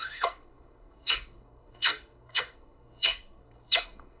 Sound effects > Human sounds and actions
HMNKiss-Blue Snowball Microphone, CU Many Nicholas Judy TDC
human, lips, Blue-Snowball, Blue-brand, kiss